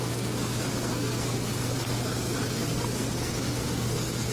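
Hot tub jets running: a steady rush of churning, bubbling water over a constant low hum, with a few small splashes near the end.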